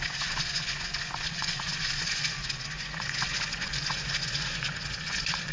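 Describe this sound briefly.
Electric mountain bike being ridden over a rough trail: tyres crunching over dirt and gravel.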